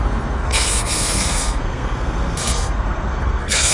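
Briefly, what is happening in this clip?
Aerosol spray paint can spraying in a series of hissing bursts, some long and some short, with brief pauses between them.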